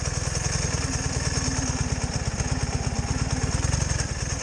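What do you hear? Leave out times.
Ural sidecar motorcycle's flat-twin engine running while the bike is ridden slowly over a rough dirt track, its level dipping briefly a few times.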